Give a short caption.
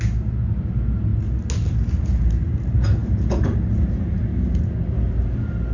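Occasional clicks, taps and scrapes of a small cardboard box and its seal being handled and opened.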